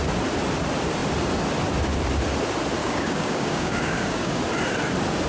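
Steady rush of flowing water. A bird calls faintly twice, about four and five seconds in.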